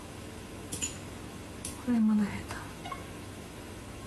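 A woman's single short, low cough about two seconds in, with a few faint, sparse clicks around it in an otherwise quiet room.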